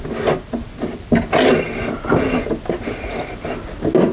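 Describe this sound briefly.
Irregular light clicks, knocks and rubbing as thick fabric is handled and positioned under a domestic sewing machine's presser foot.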